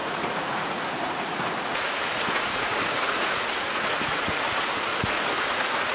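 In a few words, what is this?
rain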